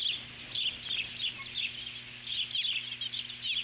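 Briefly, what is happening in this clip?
Ospreys calling in alarm.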